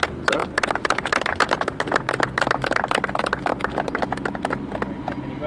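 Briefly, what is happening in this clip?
A small group of people applauding: a few scattered claps that quickly thicken into steady clapping.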